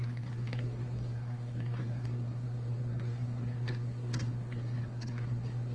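A person chewing a cookie with pretzel pieces and chocolate chips close to the microphone: irregular small crunches and wet mouth clicks, over a steady low hum.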